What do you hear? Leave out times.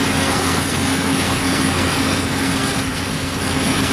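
Daewoo 255 LC-V hydraulic crawler excavator's diesel engine running steadily under working load as it loads soil into a dump truck, with a constant drone.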